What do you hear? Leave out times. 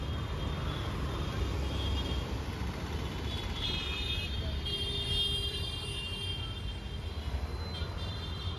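Busy city road traffic: motorbikes, auto-rickshaws and cars running past.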